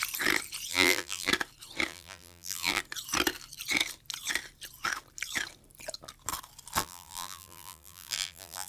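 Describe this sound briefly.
Phone keyboard typing sounds.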